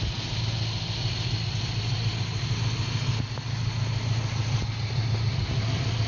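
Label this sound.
car engine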